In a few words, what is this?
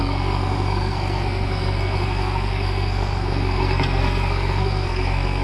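engine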